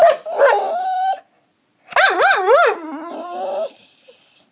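A dog 'talking' in drawn-out, whining, yodel-like vocalizations: one wavering whine in the first second and a half, then after a short gap a second one whose pitch swoops up and down three times before trailing off lower.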